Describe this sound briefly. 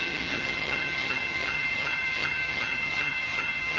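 Railroad crossing warning bell ringing in rapid, even strokes over the low rumble of a freight train clearing the crossing.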